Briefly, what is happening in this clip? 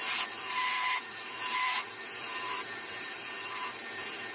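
A gouge cutting a cherry-wood goblet spinning on a wood lathe: a continuous shearing, scraping noise as the tool peels off shavings.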